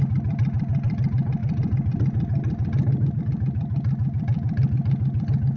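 A motor running steadily: a low, even rumble with a fast, regular pulse that does not change.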